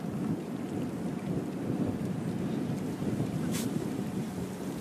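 Wind buffeting the microphone in a steady low rumble, with sea wash underneath. A short swish about four seconds in as a fishing rod is cast.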